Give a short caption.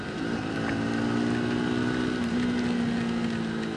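A motorcycle engine running under way, its pitch falling and climbing several times as the throttle opens and closes.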